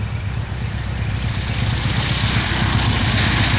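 Bearhawk light taildragger's piston engine and propeller on its landing rollout on grass, a low steady engine note with a rising hiss, growing louder from about half a second in as the plane rolls up close.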